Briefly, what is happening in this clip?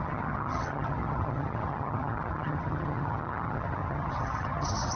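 Fledgling songbird begging.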